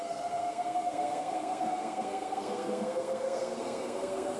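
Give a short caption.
Hankyu electric commuter train pulling out of a station. Its traction motors whine, rising in pitch as it accelerates, under the rumble and clatter of the wheels as the cars pass.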